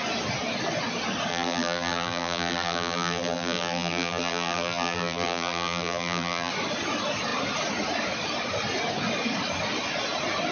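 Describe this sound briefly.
Steady rushing of a river flowing close by, an even continuous noise with no breaks.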